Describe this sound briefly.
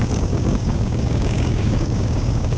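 Motorcycle engine running steadily at cruising speed, mixed with heavy wind noise on the microphone, with no shifts or changes in pace.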